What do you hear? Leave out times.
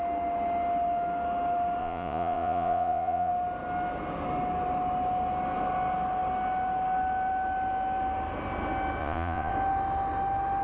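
Klimov VK-1 centrifugal-flow turbojet engine running on a ground test stand. Its whine rises slowly and evenly in pitch as the engine speeds up, over a steady rush of exhaust.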